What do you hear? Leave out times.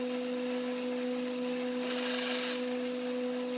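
Small electric motor running with a steady, even-pitched hum.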